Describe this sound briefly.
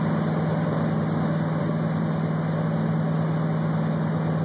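Wake boat's inboard engine running steadily under way, a constant low drone, mixed with the rush of the churning wake.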